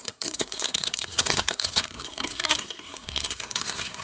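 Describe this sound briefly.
Perfume packaging being handled and opened: irregular rustling and crinkling with scattered clicks and scrapes, in several bursts separated by short pauses.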